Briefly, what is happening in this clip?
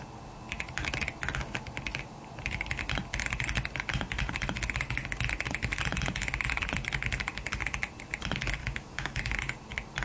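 Steady fast typing on a Royal Kludge R75 mechanical keyboard fitted with lubed RK Brown tactile switches: a dense run of keystroke clacks, broken by a few brief pauses.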